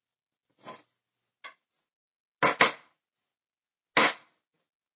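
Mustard seeds popping in hot oil in a nonstick frying pan: five sharp, separate pops, the loudest a close pair near the middle and one a little after four seconds. The seeds are starting to splutter, the sign that the oil is hot enough for tempering.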